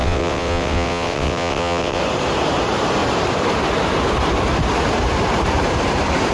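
Steady rushing of a fast mountain river over rocks, with wind buffeting the microphone.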